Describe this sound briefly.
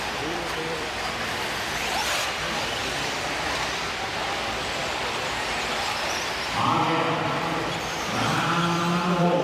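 Steady noise of electric RC truggies racing on an indoor dirt track, a hiss of motors and tyres in a reverberant arena.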